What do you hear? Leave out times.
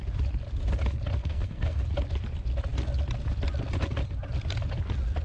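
Footsteps of a person walking outdoors, a run of light steps over a steady low rumble.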